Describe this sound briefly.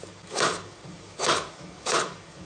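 Kitchen knife chopping potato into thin strips on a wooden cutting board.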